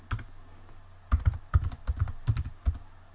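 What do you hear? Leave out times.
Computer keyboard keystrokes entering a login at a terminal: a quick run of taps.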